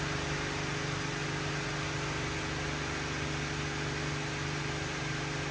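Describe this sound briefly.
Christ GENIUS C160 rollover car wash running through its wash cycle: a steady machine hum under a constant, even hiss.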